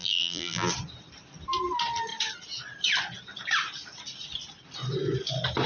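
Bonnet macaques scrambling over a plastic crate of bananas: scattered short, high squeaks and chirps, some falling in pitch, with two sharp knocks, one about half a second in and a louder one near the end.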